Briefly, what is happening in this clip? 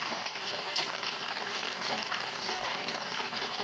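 Vegetable and fish broth boiling in an aluminium wok.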